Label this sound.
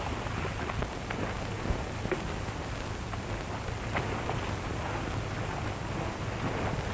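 film soundtrack noise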